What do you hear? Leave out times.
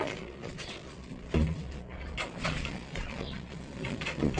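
Handling sounds of an e-bike being hung up on nylon velcro straps: scattered clicks, rustles and knocks.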